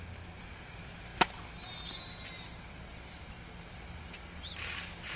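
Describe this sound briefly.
Two sharp cracks of a tennis racket striking a ball.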